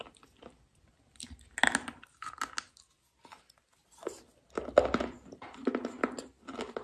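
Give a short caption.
Close-miked biting and crunching of hard, pale pinkish slabs, with chewing between bites.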